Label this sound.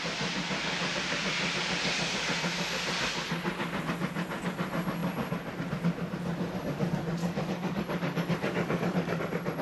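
steam locomotive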